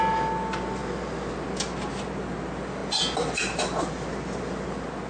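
A stainless steel mixing bowl rings after a knock, the ring fading over about a second. A few light taps and clicks follow three to four seconds in as a hand scoops dough from the bowl.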